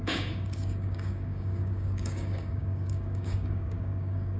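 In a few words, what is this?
handling noise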